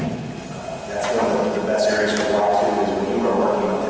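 Only speech: a man talking.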